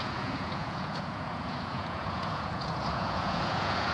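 Steady outdoor rushing noise that grows slowly louder, with a few faint ticks.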